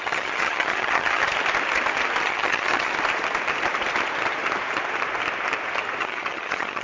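Audience applause breaking out all at once and going on steadily.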